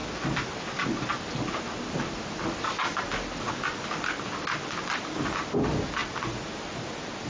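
A dog's claws clicking irregularly on a hard floor as it walks about, with one heavier thump about five and a half seconds in.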